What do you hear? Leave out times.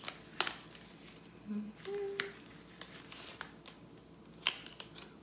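Disposable gloves being pulled onto hands: a few sharp snaps and rustles.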